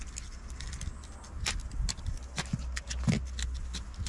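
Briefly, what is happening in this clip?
Scattered clicks, taps and scrapes of a utility knife trimming bicycle inner-tube rubber at the base of a hammer head, with the steel head knocking against the wooden board.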